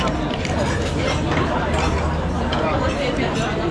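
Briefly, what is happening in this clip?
Chatter of many diners talking at once, a steady babble of voices.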